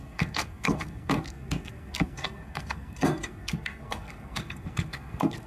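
Wooden pestle pounding a wet mash of fish and chopped vegetables in a mortar, in a steady rhythm of sharp knocks about two a second.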